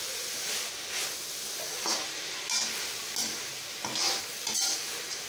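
Mint leaves, garlic, urad dal and dried red chillies sizzling in oil in a metal kadai, stirred with a perforated metal spatula. From about one and a half seconds in, the spatula scrapes across the pan about five times, the sharpest a second before the end.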